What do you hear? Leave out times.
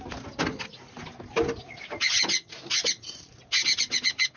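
Metal aviary cage door and latch being handled with scattered clicks and rattles.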